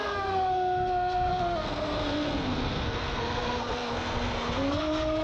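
RC model boat's outboard motor under a scale Evinrude V8 cowling, running at speed with a steady high whine over the rush of water and spray. The pitch drops about one and a half seconds in as the throttle eases, then climbs again near the end.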